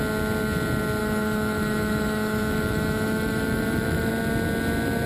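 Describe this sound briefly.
Motor and propeller of a Zagi RC flying wing, heard from a camera on board: a steady droning hum over a rush of wind.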